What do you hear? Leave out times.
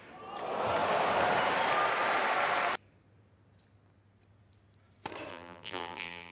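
Tennis rally on an indoor hard court: repeated racket strikes on the ball and ball bounces, with shoe squeaks.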